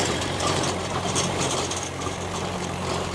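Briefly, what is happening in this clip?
Vehicle engine running steadily at low revs, heard from inside a pickup truck's cab as it creeps along, with a steady low hum.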